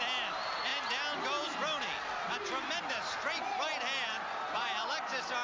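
Boxing arena crowd suddenly erupting into loud shouting and cheering, many voices yelling at once, in reaction to a knockdown.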